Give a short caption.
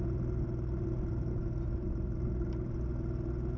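A portable engine-driven welder's engine running steadily.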